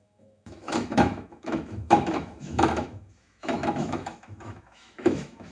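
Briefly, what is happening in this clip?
Hand work on an Audi A3 8P's tailgate: irregular clicks and knocks of a screwdriver and the plastic interior trim being pried and handled.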